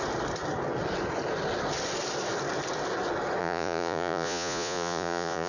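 Metal-melting furnace running with a steady rushing noise as it heats the crucible. Spent aluminium cartridge casings are dropped into the crucible by hand a few at a time, with faint clinks.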